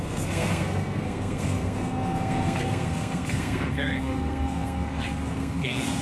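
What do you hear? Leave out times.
City bus running, heard super loud from inside the passenger cabin.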